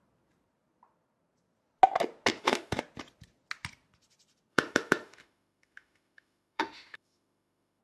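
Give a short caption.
Clear plastic jar and its screw-on plastic lid being handled and twisted.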